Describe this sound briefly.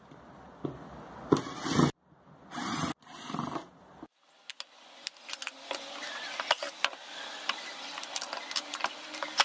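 Small hand tools and fingers clicking and scraping on the metal parts of an opened hard drive as it is taken apart.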